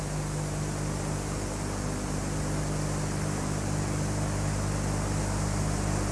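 Steady hiss with a low electrical hum underneath, and no other sound, growing slightly louder.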